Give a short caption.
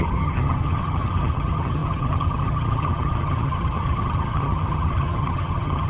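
Boat engine running steadily while under way, a constant low rumble with a steady whine above it, and wind buffeting the microphone; a few light clicks are heard.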